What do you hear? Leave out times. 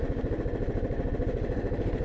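A motorcycle engine running steadily, low and even, with a fast regular firing pulse.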